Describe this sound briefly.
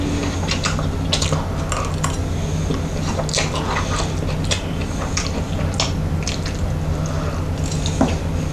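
A person eating from a bowl close to the microphone: chewing, with irregular short clicks of a spoon against the bowl, over a steady low hum.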